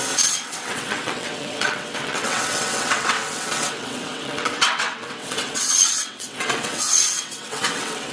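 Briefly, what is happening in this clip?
Workshop noise of aluminium ladder parts being handled on a metal work table: irregular knocks, clinks and scraping of metal profiles over a steady machine hum.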